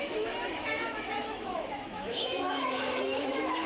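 Several children's voices talking over one another, with one girl's voice standing out more clearly in the second half.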